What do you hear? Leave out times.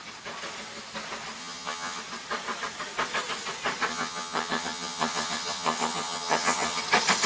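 BR Standard 9F 2-10-0 steam locomotive No. 92212, a two-cylinder engine, working a passenger train: a rapid, steady rhythm of exhaust beats that grows louder as it approaches and passes close by.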